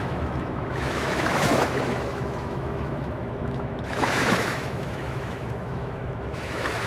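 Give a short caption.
Rhine river water lapping and splashing over a steady rushing background.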